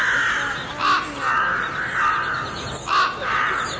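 A large flock of black birds calling harshly, a dense overlapping din with two louder, sharper calls about one second and three seconds in.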